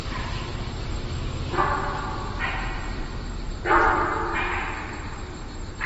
八斗子海濱公園, Zhongzheng District, Keelung City - Underground culvert
Traffic Sound, Underground culvert, frog sound
Zhongzheng District, 八斗子海濱公園步道, 2 August 2016, ~17:00